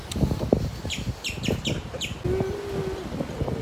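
A few short, high bird chirps about a second or two in, over a low, uneven rumble of wind on the microphone.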